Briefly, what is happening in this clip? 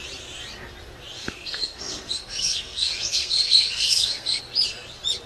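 A small songbird singing.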